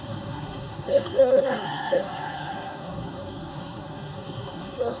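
A dove cooing: a low three-note phrase, a short note, a longer falling note and another short note, given twice about four seconds apart.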